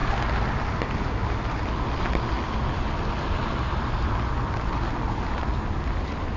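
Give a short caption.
Rain falling on a wet city street.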